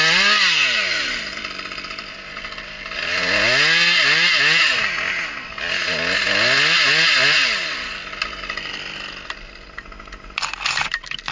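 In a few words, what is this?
chainsaw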